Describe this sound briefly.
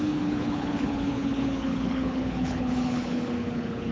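Taiwan Railway E1000 push-pull express train running along the platform, with the traction motors' whine falling steadily in pitch as it slows over a continuous rumble of wheels.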